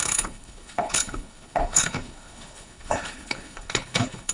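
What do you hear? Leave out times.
Ratchet wrench clicking in short irregular runs as nuts are tightened onto the threaded studs that anchor a newel post from below.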